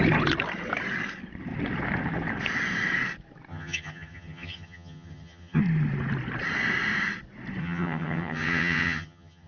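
A scuba diver breathing through a regulator underwater: two breaths, one at the start and one about five and a half seconds in, each a hiss of air followed by bubbling exhaust.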